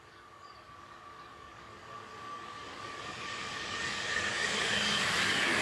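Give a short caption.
A DM '90 diesel multiple unit approaching and passing.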